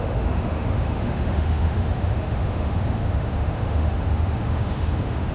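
Wind buffeting the microphone, a low, uneven rumble, with a couple of faint high chirps about four and a half seconds in.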